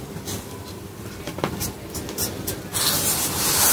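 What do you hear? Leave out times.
Hands rubbing and pressing a leather insole down onto a glued sandal footbed.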